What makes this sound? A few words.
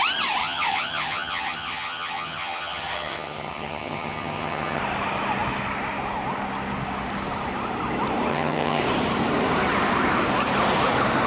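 siren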